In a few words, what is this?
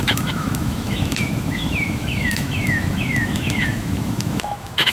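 campfire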